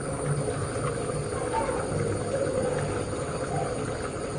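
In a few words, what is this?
insects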